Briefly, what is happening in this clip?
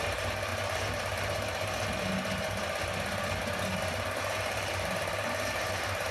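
8mm film projector running, its mechanism giving a steady, even mechanical clatter.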